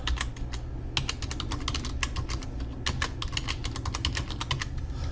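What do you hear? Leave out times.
Typing on a computer keyboard.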